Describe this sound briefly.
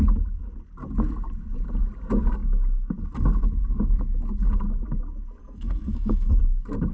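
Small boat out on the water: irregular splashes and knocks against the hull over a steady low rumble.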